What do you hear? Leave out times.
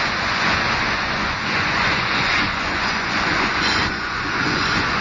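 An R46 subway car running through a tunnel, heard from inside the car.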